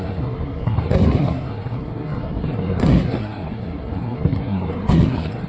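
Aerial fireworks shells bursting, about four booms roughly two seconds apart, each trailing off in a rolling echo over a steady rumble.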